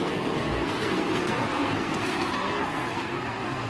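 Ride-on miniature railway train running along its narrow-gauge track: a steady rolling rumble of the carriage wheels on the rails, with faint clicks.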